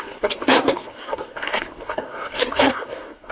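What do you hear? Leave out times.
Noodles being slurped from a bowl of broth and chewed.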